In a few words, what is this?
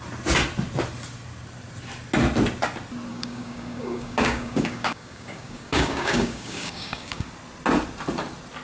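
cat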